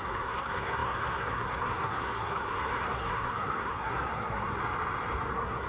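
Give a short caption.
Steady hiss of a backpacking gas stove burner running under a pan.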